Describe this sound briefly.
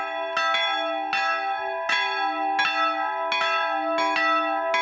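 Two bronze church bells, cast in 1913 by Schilling & Söhne of Apolda and tuned to e'' and g-sharp'', swinging and ringing together in full peal.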